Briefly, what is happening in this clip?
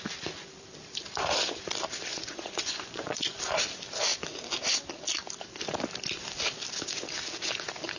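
Close-miked eating: a person biting and chewing soft cream-filled roll cake and chocolate-glazed cake, with a steady, irregular run of sharp mouth clicks and smacks.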